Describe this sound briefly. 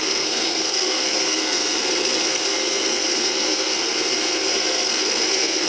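Bosch angle grinder fixed to a small lathe, its disc grinding a hardened ball screw spindle turning in the chuck: a steady high whine over the hiss of abrasive grinding on hardened steel.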